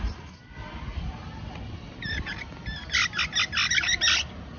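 Baby squirrels calling: a sharp, very high squeak just after the start, then a few short chirps and a fast run of chirps from about three seconds in.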